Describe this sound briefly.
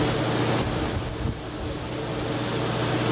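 Fishing boat's engine running with a steady drone, with wind and water noise over it.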